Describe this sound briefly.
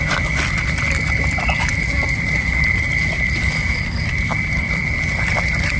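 Otters chewing and crunching fish, heard as scattered wet clicks and smacks. Under them runs a steady high-pitched whine and a low rumble.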